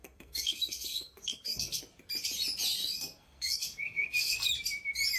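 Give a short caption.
Indian ringneck parakeets chirping and calling nonstop.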